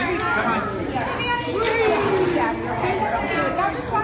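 Overlapping chatter and calls of young children and adults in an indoor swimming pool, with water splashing underneath.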